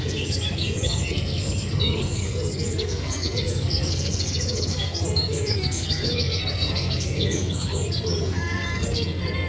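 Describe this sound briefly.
Many birds chirping and trilling together.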